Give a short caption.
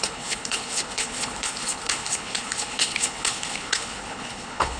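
Fortune-telling cards being shuffled and drawn by hand.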